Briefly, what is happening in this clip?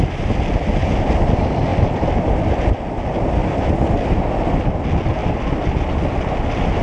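Steady wind rushing over the microphone of a paraglider in flight.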